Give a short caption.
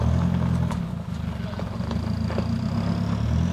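Toyota Hilux 4WD engine pulling at low speed under load as the truck crawls up a rutted dirt hill.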